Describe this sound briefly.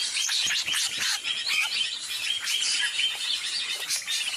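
Bird lure recording of noisy drongos (srigunting): a dense, unbroken chatter of chirps and whistles, with a couple of swooping whistled calls.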